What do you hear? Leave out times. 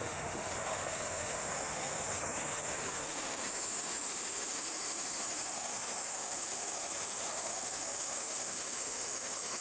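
Engine of a homemade single-seat helicopter idling steadily on the ground.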